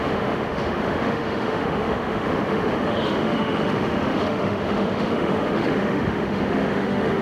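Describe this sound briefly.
Motorcycle engine running steadily as the bike cruises at an even speed, with a constant rush of road and wind noise.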